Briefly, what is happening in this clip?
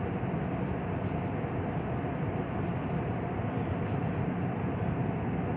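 Steady cabin noise of a twin-engine jet airliner in flight, heard from a window seat beside the wing: an even rush of airflow with the engines' hum underneath, unchanging throughout.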